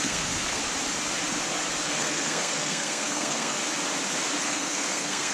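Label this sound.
flowing water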